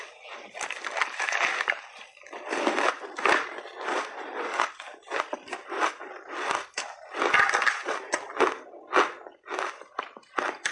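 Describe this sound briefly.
Close-miked crunching of big bites of a frozen layered ice sandwich, the ice cracking and crackling between the teeth as it is chewed.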